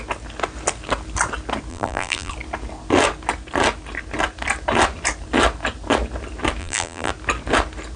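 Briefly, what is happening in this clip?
Close-miked eating sounds: a person chewing a mouthful of rice and beef, with a dense run of quick wet clicks and crunches.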